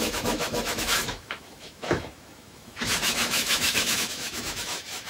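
A cloth rubbing charcoal over gesso-primed paper in quick back-and-forth strokes, blending the background to a softer grey. The rubbing stops about one and a half seconds in, then starts again a second and a half later and fades out near the end.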